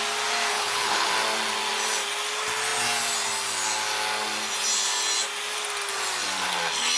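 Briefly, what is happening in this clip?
Angle grinder's wheel grinding the edge of a steel machete blade forged from a leaf spring: a steady motor whine over the rasp of the wheel on the steel.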